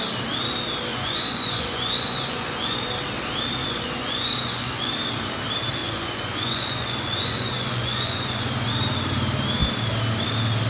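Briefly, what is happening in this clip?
High-speed dental drill whining at a high pitch that repeatedly dips and rises, over a steady hiss, while drilling into a tooth during root canal treatment.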